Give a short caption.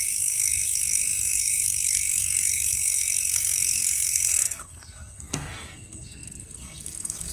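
Mavic Crossride rear hub freewheeling as the wheel spins: the freehub pawls click so fast that they make a steady high buzz.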